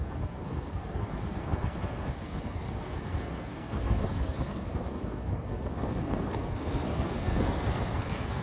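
Wind buffeting the microphone: a steady, loud rumbling noise.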